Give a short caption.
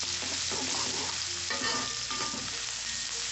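Sliced shallots and garlic frying in hot oil in an aluminium wok, sizzling steadily, while a metal spatula stirs them and clicks and scrapes against the pan.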